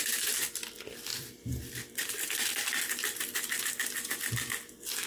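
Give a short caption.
A spice jar of onion powder shaken over cut okra in a bowl.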